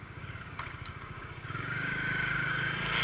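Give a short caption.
Bajaj Dominar 400 motorcycle's single-cylinder engine running under way, with a fast steady pulse.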